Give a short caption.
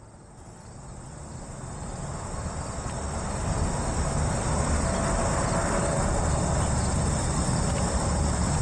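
Insects chirring steadily in a steady high-pitched drone, over a low rumble.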